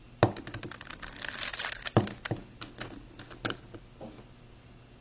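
A hard plastic Alpha V 3x3 speedcube being twisted and pried apart, its pieces popping out of the mechanism. There are several sharp plastic clicks and clacks with a scratchy rubbing between them, and it goes quieter for the last second or two.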